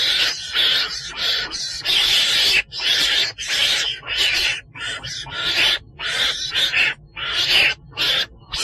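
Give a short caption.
Recorded calls of a chồn đèn, a small wild weasel-like carnivore, in a quick, uneven string of high-pitched, raspy cries split by brief gaps. A faint steady low hum runs under them.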